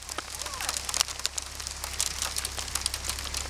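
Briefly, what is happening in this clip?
Hail pelting a car's windshield: a dense, irregular patter of small sharp ticks on the glass.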